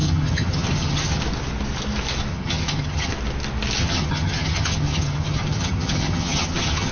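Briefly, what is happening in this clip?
Clear plastic cookie bag crinkling and rustling as it is handled and pulled open by hand.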